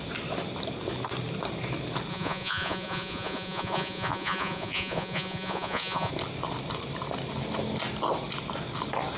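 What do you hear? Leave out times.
Close-up chewing of a KFC crispy chicken burger.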